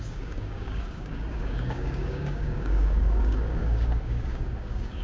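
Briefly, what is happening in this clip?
Street ambience: a steady low rumble of traffic with faint voices.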